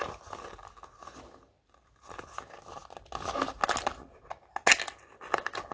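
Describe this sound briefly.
Hands opening a cardboard condom box and pulling out its contents: cardboard flaps, foil condom wrappers and a paper leaflet rustling and crinkling in irregular bursts with short pauses between.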